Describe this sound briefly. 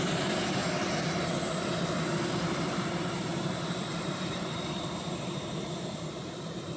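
Radio-controlled model aircraft engine running in flight, its sound fading steadily as the plane moves away.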